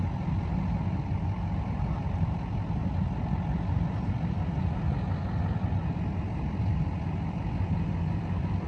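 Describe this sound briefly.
Heavy diesel engine idling: a steady, even low drone.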